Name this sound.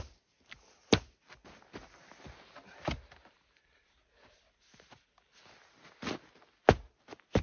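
logs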